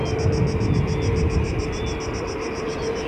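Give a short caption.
A steady, rapidly pulsing chorus of insects with a few faint bird chirps, over the faint low rumble and steady hum of an Airbus A320's jet engines approaching from a distance.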